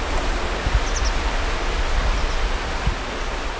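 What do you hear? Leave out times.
Steady outdoor rushing noise with an uneven low rumble beneath it and a few faint, brief high chirps.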